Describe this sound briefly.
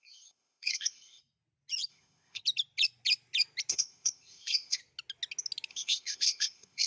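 Long-tailed shrike singing in full voice.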